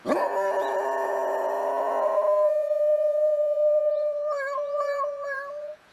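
A golden retriever howling: one long, steady, held note that wavers in pitch near the end before stopping. It starts just after a sudden chord of several steady tones that lasts about two seconds.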